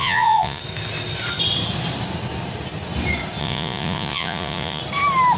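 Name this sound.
kitten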